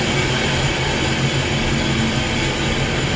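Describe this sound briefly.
KONE traction elevator car travelling: a steady low hum and rumble with an even hiss of ride noise.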